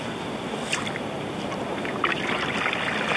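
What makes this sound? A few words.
kayak paddle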